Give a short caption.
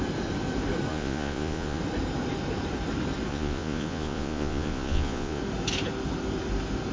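Cabin noise of a Boeing 757-200 taxiing: a steady low rumble from its Pratt & Whitney PW2000 turbofans at low power and the rolling gear.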